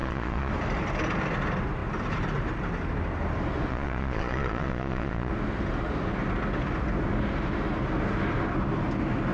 Tsentralnyy rayon, Woronesch, Oblast Woronesch, Russland - Ul. Shishkowa at night
recorded from the window of a panel flat. Construction going on
Voronezh Oblast, Russia, 6 June